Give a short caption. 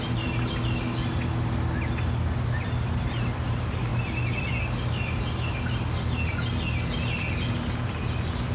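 Songbirds chirping in short, rapid trilled phrases, again and again, over a steady low background rumble.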